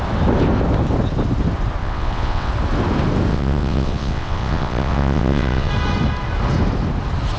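Wind rumbling on the microphone over street traffic noise, with a brief high-pitched tone lasting about a second a little past the middle.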